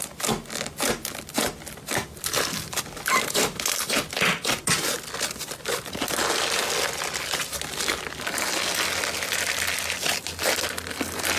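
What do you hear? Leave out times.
Hands pressing, poking and stretching thick white slime, making a rapid run of small crackles and squelchy pops.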